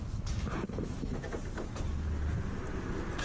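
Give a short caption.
Knocks, rattles and scraping from a camper van's home-built retractable roof being handled and moved on its rails, over a steady low rumble.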